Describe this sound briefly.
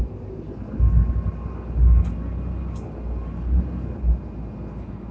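Mitsubishi Fuso QKG-MP35FM city bus running, its diesel engine droning steadily, with several low thumps along the way.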